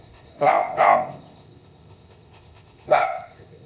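A dog barking: two barks in quick succession under a second in, then a single bark about three seconds in.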